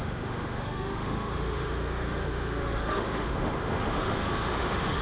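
A motorbike or scooter being ridden along a road: its small engine runs steadily under a heavy, low rumble of wind on the microphone.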